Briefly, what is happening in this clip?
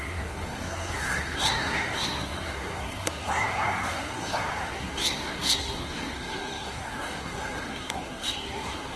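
Several birds calling at once: a steady run of short chirps and squawks, many overlapping, with a few sharp high chirps.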